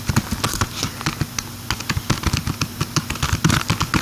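Typing on a computer keyboard: a run of quick, uneven keystroke clicks as an email address is entered, with a short lull partway through.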